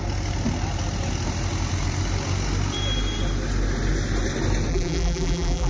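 Sonalika DI-50 tractor's diesel engine idling steadily.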